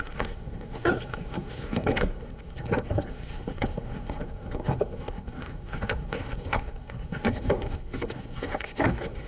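Scattered light knocks and rustling, with a few sharper clicks spread through, as an alternator is worked loose and fished out of a car's engine bay by gloved hands.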